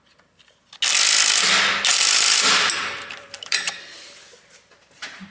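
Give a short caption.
Cordless impact wrench hammering in bursts as it tightens a rear suspension arm bolt while the nut is held with a wrench.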